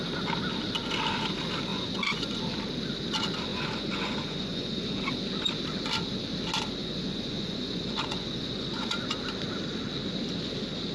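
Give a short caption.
Small gas canister camp stove burning with a steady hiss. A metal canteen cup is set on it and handled, giving a dozen or so scattered clinks and taps.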